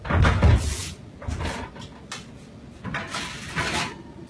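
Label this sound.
oven door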